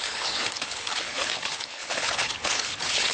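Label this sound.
secateurs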